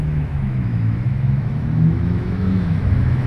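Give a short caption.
Road traffic.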